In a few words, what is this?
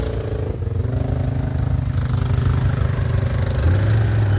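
ATV engine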